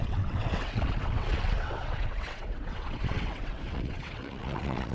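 Wind buffeting the microphone as a steady low rumble, with water sloshing and splashing in the shallows around a wading angler. Both ease a little near the end.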